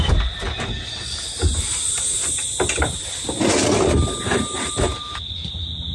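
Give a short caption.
Crickets chirring steadily, with scattered clicks and knocks as a door is opened and shut.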